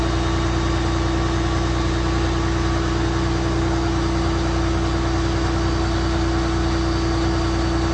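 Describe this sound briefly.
Fire truck's diesel engine running steadily at idle with a constant hum, the engine that drives the raised aerial ladder platform.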